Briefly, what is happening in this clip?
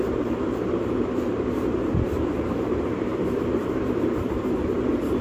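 Steady mechanical hum and rushing noise throughout, like a fan or air conditioner running in a small room, with faint, repeated soft swishes of a brush stroking over drawing paper.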